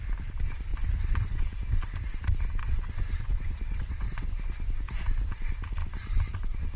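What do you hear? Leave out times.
Mountain bike riding fast down a dirt trail: wind rumbling on the camera microphone, with the tyres running over dirt and the bike rattling and knocking over bumps.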